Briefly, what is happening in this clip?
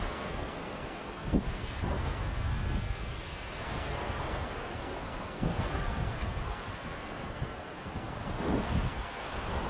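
Wind buffeting the camera's microphone in uneven gusts, over a steady wash of surf on a rocky shore, with a few short knocks.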